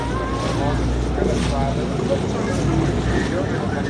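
Motorboat's engine running with a steady low drone, water and wind noise over it, and people's voices talking indistinctly in the background.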